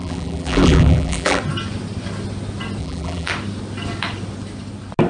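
Handling sounds while a cake is being decorated: a dull thud about half a second in, then a few short sharp clicks and taps spread through the rest.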